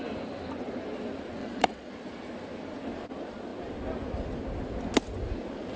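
Ballpark crowd murmur, with two sharp pops, one about two seconds in and one near the end.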